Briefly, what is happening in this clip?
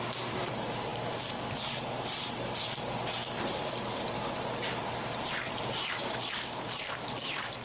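Tap water running onto a whole salmon as it is rinsed.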